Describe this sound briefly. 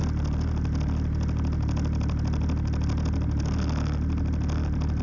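Snowmobile engine idling steadily while stopped, close to the microphone.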